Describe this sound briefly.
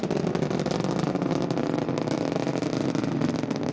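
SpaceX Falcon 9 first stage's nine Merlin 1D engines during ascent: a steady, loud, crackling rumble.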